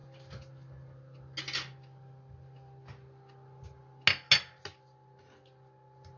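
A ceramic dish set down on a stone countertop, two sharp clinks about four seconds in and a lighter one just after, among light knocks and a short scrape of a steel cleaver on a plastic cutting board. A steady low hum runs underneath.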